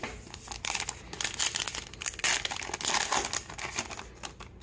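Foil trading-card pack wrapper crinkling and tearing as it is ripped open: a dense run of sharp crackles that dies away near the end.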